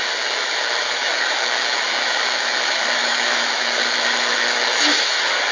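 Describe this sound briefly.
Steady static hiss from the Tecsun GR-138 portable radio's speaker as its dial is tuned slowly between stations.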